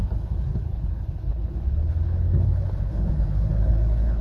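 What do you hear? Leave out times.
Low, steady rumble of a car driving, heard from inside the cabin.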